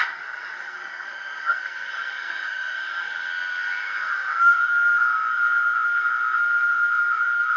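ESU LokSound DCC sound decoder in a model Siemens Vectron electric locomotive, played through a small speaker, running its electric-loco start-up: a couple of sharp clicks, then a hiss and a whine that rises in pitch and settles into a steady high hum about halfway through.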